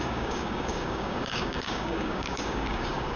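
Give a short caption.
Handling noise from hands working with pencil and paper on a table: a few light clicks and short scratchy ticks over a steady low hiss.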